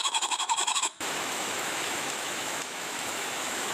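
Steady rain falling and splashing on wet paving stones. About the first second holds a brief, rapid pulsing sound that cuts off before the rain begins.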